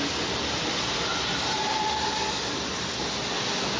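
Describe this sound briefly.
São Paulo Metro Line 1 train pulling out of the station and speeding up past the platform.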